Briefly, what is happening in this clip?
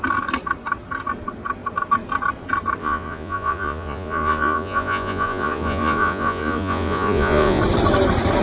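Bicycle and its handheld camera rattling and clicking over the road while riding, with a two-pitched whine that comes and goes.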